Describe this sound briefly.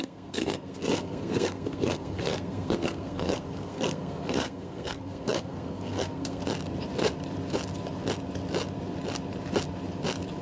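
Close-up mouth sounds of a person eating: biting and chewing with many small wet clicks and crackles.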